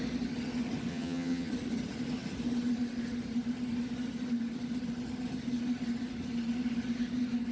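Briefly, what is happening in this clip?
An ST45 diesel-electric freight locomotive approaches and passes.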